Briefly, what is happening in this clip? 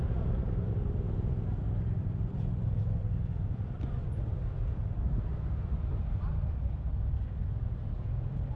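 A steady low engine drone with voices talking in the background.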